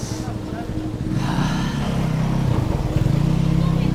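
Motorcycle engine running, with a low steady pulsing that grows louder about one and a half seconds in and again near the three-second mark.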